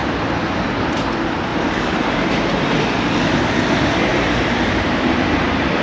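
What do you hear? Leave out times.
Steady road traffic going past on a busy city street.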